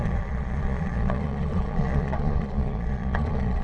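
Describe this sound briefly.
Wind buffeting the microphone of a camera mounted on a racing bicycle at speed, a steady heavy low rumble.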